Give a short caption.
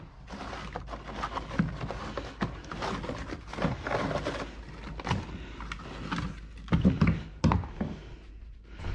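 Demolition of old interior ceiling and wall material: a long run of irregular heavy thuds and knocks, with stretches of crunching and scraping as pieces break off and come down.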